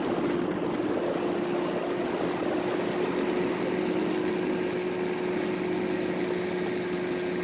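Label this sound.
paramotor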